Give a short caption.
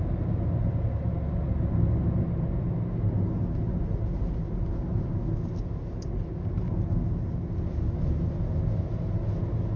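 Maruti Suzuki Baleno on the move, heard from inside the cabin: a steady low engine and road rumble.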